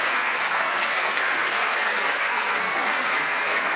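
Audience applauding, steady and sustained clapping from a seated crowd in a hall.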